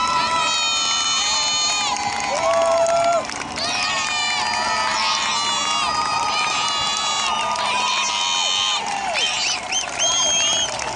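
Roadside crowd cheering and shouting for racing cyclists as they ride past, many voices overlapping in long, sustained yells and whoops.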